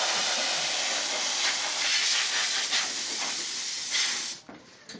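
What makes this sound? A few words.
compressed air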